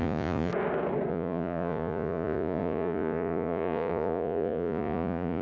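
Jet engine noise of a Sukhoi Su-57 fighter in flight: a loud, steady rushing sound with a faint whine in it. The highest hiss drops away abruptly about half a second in.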